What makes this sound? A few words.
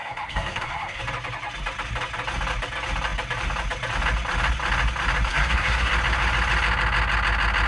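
engine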